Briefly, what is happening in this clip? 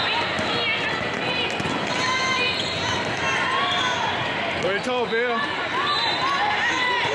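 Basketball bouncing on a hardwood court, with players' shoes squeaking at times, over steady crowd and bench chatter in a large hall.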